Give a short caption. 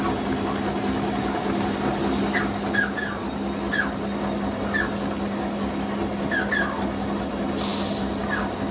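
JS 166 straw bending machine running at production speed.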